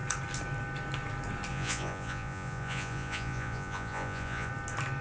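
Hand squishing and kneading chunks of chicken in a thick cream-and-yogurt marinade in a plastic bowl: faint wet squelches and small irregular clicks, over a faint steady hum.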